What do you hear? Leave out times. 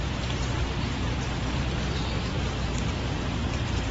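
Light rain falling steadily, with scattered drops ticking on a surface, over a low steady rumble.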